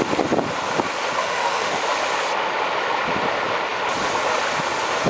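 Floodwater welling up out of a storm drain in the road like a geyser and rushing across the flooded pavement: a steady rushing noise.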